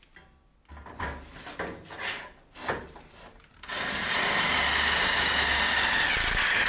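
Power drill running steadily for about three and a half seconds, after a few short knocks and scrapes, as metal stud framing for a drywall partition is fixed in place.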